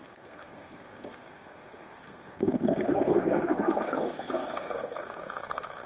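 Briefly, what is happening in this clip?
Scuba diver's regulator breathing heard underwater.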